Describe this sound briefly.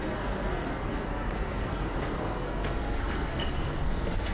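Urban construction-site ambience.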